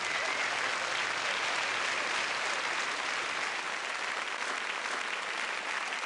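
Studio audience applauding, a dense steady clatter of many hands, at the punchline of a comedy sketch.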